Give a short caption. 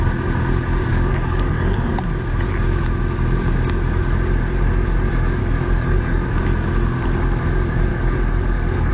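Honda CB600F Hornet's inline-four engine idling steadily while the motorcycle waits at a red light, with no revving.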